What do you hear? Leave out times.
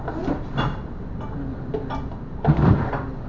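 Scattered light knocks and clicks of kitchen items being handled on a counter.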